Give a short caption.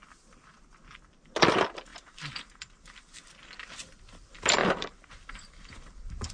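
Stones and concrete blocks knocking and clinking as they are handled and set during block-wall building.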